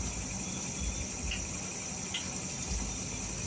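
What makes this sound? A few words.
cricket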